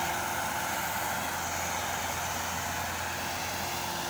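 Mahindra 415 DI tractor's diesel engine running steadily as it pulls a stuck, log-laden trailer out of the mud.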